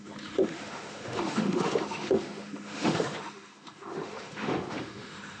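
Water sloshing and lapping against a boat's hull, swelling and ebbing, over a steady low hum. Two sharp knocks about half a second in and near the middle.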